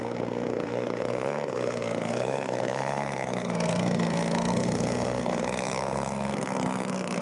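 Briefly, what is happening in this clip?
Two-stroke gasoline engine of a giant-scale 104-inch Slick aerobatic RC airplane, a DA engine, running hard through throttle changes. Its pitch swings up and down again and again as the plane manoeuvres and passes.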